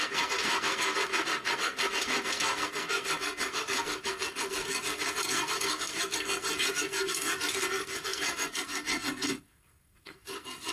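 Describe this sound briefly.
A hand file rasping on a red-hot steel bar, in quick, steady back-and-forth strokes, cutting on both strokes as a file does on hot steel.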